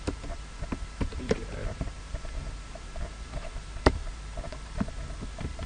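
Computer keyboard keys clicking now and then, a handful of separate keystrokes, the loudest a little past the middle, over a steady low hum.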